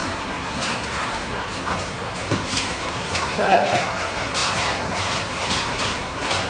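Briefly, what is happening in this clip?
A horse walking on arena sand, with a person's footsteps: a steady run of soft, irregular steps.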